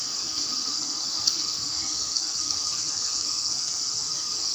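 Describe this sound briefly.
Steady high-pitched drone of insects.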